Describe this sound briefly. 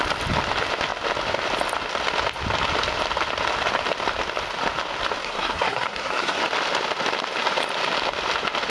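Steady, dense crackling and popping of a large brush fire burning through dry grass, bamboo and cedar trees.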